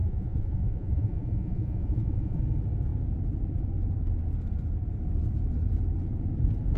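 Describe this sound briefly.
A steady low rumble of road and engine noise inside a moving car's cabin.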